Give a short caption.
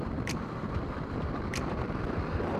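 Motorcycle riding at road speed, heard from a camera mounted on the bike: steady engine and road rumble with wind on the microphone.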